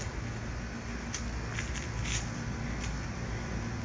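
Scattered soft crunching footsteps, a handful of short sharp scuffs, over a steady low hum.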